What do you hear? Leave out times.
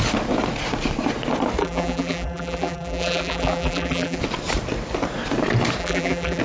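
Brown cardboard box being handled and its flaps worked by hand: an irregular run of rustles, scrapes and small clicks of card against card and fingers.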